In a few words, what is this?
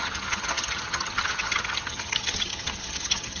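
frying food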